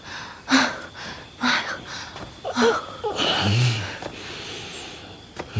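A drunk man's breathy vocal sounds: short gasps and breaths about once a second, then a low grunt around four seconds in and another near the end.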